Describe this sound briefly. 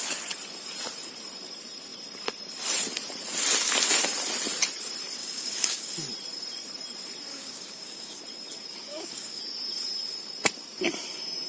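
Grass and weeds rustling in short bursts several times as someone moves and reaches through them, over a steady high-pitched insect chirring.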